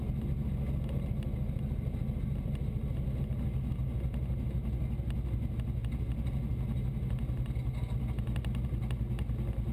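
Hobby stock race car engine running at low speed, a steady low rumble picked up close from a hood-mounted camera, with no revving.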